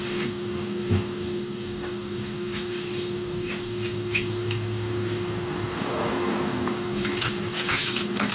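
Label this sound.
hand tools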